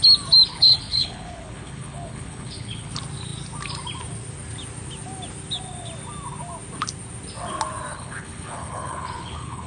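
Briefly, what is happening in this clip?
A live duckling dangled on a fishing line as bait, peeping in distress.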